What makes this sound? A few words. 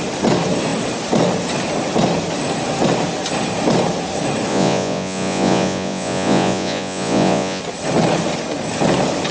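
power press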